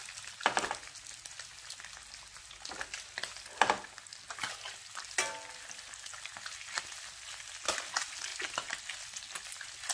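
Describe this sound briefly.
Octopus tentacles sizzling in olive oil in a hot blue steel pan. Metal tongs click and scrape against the pan as the pieces are turned.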